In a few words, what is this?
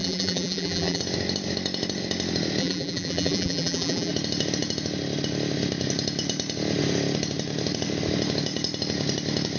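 brush cutter engine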